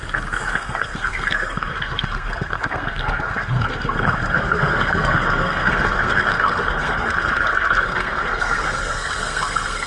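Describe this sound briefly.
Underwater sound picked up by a diver's camera: a steady muffled water hiss.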